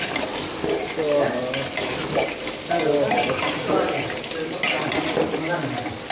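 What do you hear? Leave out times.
A steel spoon stirring chicken curry in a pressure cooker pot while the masala sizzles, with repeated sharp clinks of metal against the pot.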